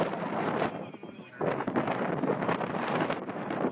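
Background chatter of a crowd of people talking, with wind buffeting the phone's microphone.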